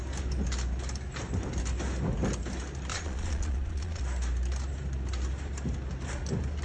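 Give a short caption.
Heavy truck driving over a rough road: a steady low engine drone with frequent knocks and rattles.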